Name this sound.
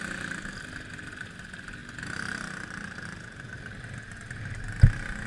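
go-kart engine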